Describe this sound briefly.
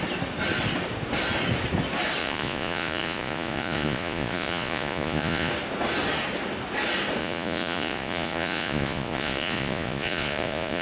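NSWGR 32 class steam locomotive 3237 working its train, heard from a carriage.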